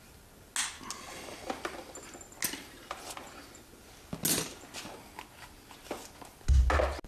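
Wire cutters snip through a wire about half a second in. Scattered sharp clicks and rustling follow as the wiring and hand tools are handled, with a dull thump near the end.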